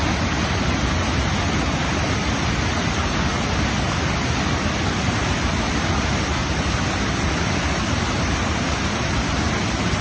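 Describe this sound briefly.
Steady, loud rush of a swollen river pouring over a stepped concrete weir, the even churning noise of whitewater cascading down the steps.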